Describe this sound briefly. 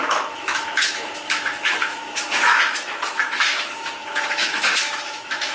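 Continuous bakery work noise: rapid, irregular clatter and knocking of hard tools and trays, over a steady mechanical hum.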